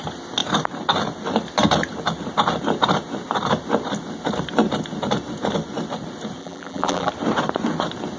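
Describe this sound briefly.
Pit bull gnawing a hard chew bone: irregular clicks and crunches of teeth biting and scraping on it.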